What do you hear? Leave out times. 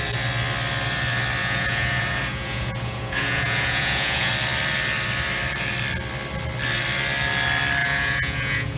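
Table saw with a dado head cutting a 3/8-inch rabbet into the edges of MDF door panels.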